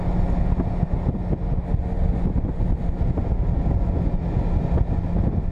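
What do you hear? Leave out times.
A Suzuki Bandit 600 N's inline-four engine running at a steady cruise, heard onboard with wind noise.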